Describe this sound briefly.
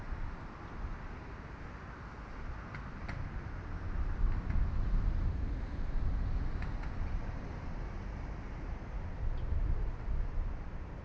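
Distant jet roar of a Boeing 767 freighter on final approach, with gusty crosswind rumbling on the microphone that swells and fades.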